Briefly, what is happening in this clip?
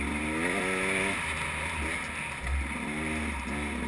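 Dirt bike engine revving up and down over and over, its pitch rising and falling with the throttle and gear changes while riding a single-track trail, over a low rumble.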